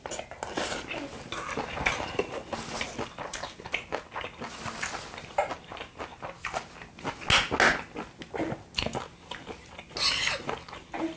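Close-miked chewing of a mouthful of yukhoe bibimbap, with wet mouth clicks and smacks and a few sharper clicks partway through. Near the end a metal spoon scrapes in the brass bibimbap bowl.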